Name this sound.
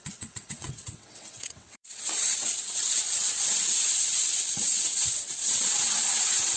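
aluminium foil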